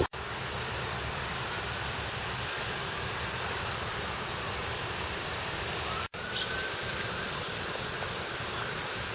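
A bird's short, high, falling call, repeated about every three seconds over a steady low rumble. The sound cuts out abruptly for an instant twice.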